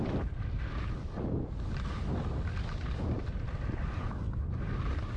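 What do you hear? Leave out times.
Wind rushing over the microphone of a skier's body-mounted camera during a fast downhill run.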